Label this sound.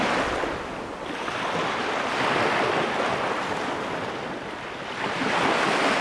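waves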